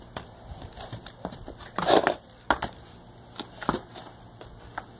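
Horse's hooves thudding and scuffing on a dirt corral floor as the horse moves about and rears, in scattered irregular knocks, with a louder rustling burst about two seconds in.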